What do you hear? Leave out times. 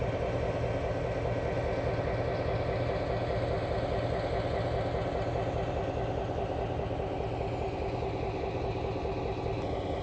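EMD GP9 diesel-electric locomotive's two-stroke diesel engine idling with a steady, even beat.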